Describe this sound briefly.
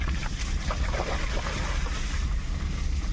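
Wind buffeting the microphone outdoors: a steady low rumble under an even rushing hiss.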